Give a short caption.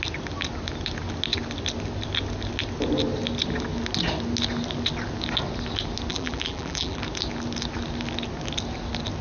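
A kitten chewing and lapping wet cat food close to the microphone.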